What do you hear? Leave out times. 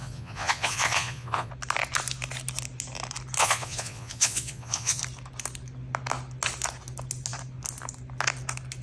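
Blind-bag plastic wrapper crinkling and tearing as fingers peel it off a small plastic toy capsule, in a steady run of irregular rustles, crackles and clicks. A faint low hum sits underneath.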